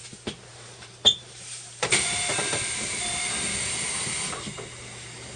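Compressed air hissing out of a JR Central 373 series train's air system, starting suddenly and lasting about two and a half seconds, with a sharp click shortly before it.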